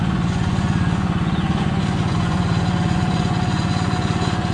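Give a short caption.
Yanmar two-wheel hand tractor's single-cylinder diesel engine running steadily under load while plowing a flooded rice paddy, slowly growing fainter as the tractor moves away.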